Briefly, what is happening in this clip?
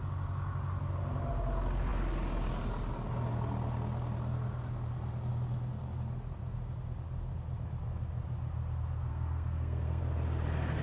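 Vintage tractors driving past one after another, their engines running at a steady road pace, with a swell of noise each time one goes by close.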